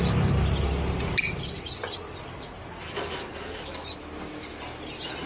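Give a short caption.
Yellow lovebirds giving a few short, sharp, piercing chirps.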